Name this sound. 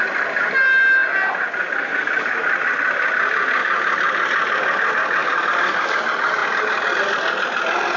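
model train horn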